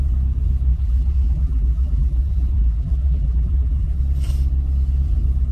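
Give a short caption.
Pickup truck (bakkie) running, heard from on board as a steady low rumble.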